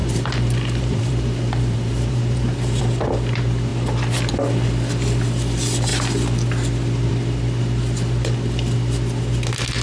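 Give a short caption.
Hands squeezing and crushing soft reformed chalk and magnesium gym chalk blocks into powder in a plastic basin. Irregular crunches and crumbles sound as the blocks break.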